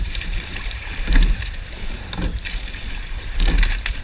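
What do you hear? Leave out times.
Eight-oared racing shell under way.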